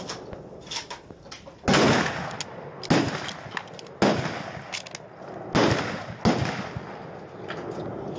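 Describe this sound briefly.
Rifle fire along a range firing line: about twenty sharp, irregularly spaced shots, some loud and close, others weaker, with lighter clicks in between. The close shots include the shooter's own .303 Lee-Enfield SMLE No.1 Mk III* bolt-action rifle, and neighbouring competitors fire during the same timed string.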